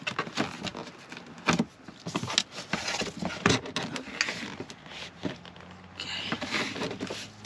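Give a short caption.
Plastic cargo-area side trim panel of a Hyundai Palisade being pulled and flexed by hand: scraping and rubbing plastic with many sharp clicks and knocks.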